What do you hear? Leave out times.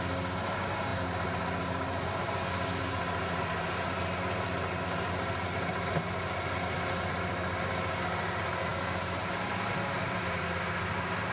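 Heavy diesel engine of a Cat 375 excavator running steadily under load while it digs and loads.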